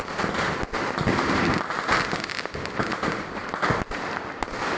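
Aerial fireworks bursting with repeated sharp bangs, loudest about a second in and around four seconds in, over a continuous dense crackle of many firecrackers going off together.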